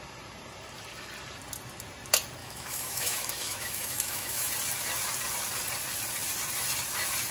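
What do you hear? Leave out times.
Eggs sizzling and being stirred as they scramble in a cast-iron skillet, a steady frying hiss.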